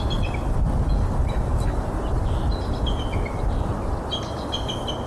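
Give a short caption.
Bird calls.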